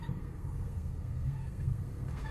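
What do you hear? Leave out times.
Steady low rumble inside a SEPTA Regional Rail push-pull coach.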